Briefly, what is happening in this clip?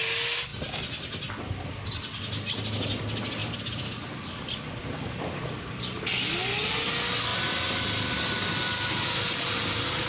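A small motor or engine runs with a steady whine and a hiss.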